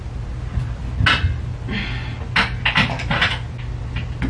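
A few scattered light knocks and clicks of a wooden bed frame and hand tools being handled during assembly, the sharpest about a second in and a quick cluster past the middle.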